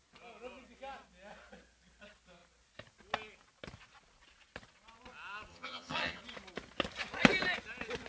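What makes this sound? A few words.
football kick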